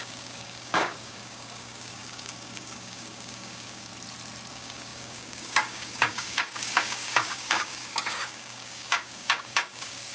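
Hash browns and breakfast sausage sizzling on a hot Blackstone flat-top griddle, with a single knock about a second in. From about six seconds in, a metal spatula repeatedly chops and scrapes against the steel griddle top, breaking up the sausage.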